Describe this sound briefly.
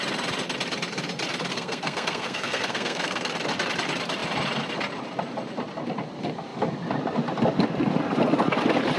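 Wooden roller coaster train on Millennium Flyer trains, first clattering steadily as it climbs the lift hill with rapid anti-rollback clicking.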